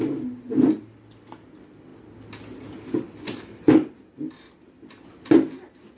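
Eating by hand from a stainless steel plate: fingers scraping and gathering rice and food bits against the metal, mixed with close-up chewing. About eight short, sharp scrapes and clicks come at irregular intervals.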